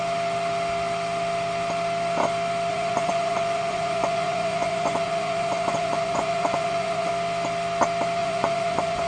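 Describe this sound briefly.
Sharp microwave oven humming steadily on its highest setting while popcorn kernels pop inside a covered glass bowl, sharp pops coming at irregular intervals throughout.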